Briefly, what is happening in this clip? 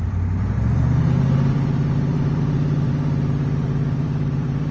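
OBS Ford service truck's engine running low and steady.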